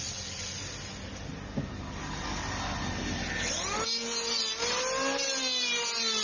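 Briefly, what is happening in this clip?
Handheld electric planer shaving a wooden beam in repeated strokes: a high whine from the spinning cutter head, with the motor's pitch dipping as the blades bite into the wood and rising again as each stroke ends.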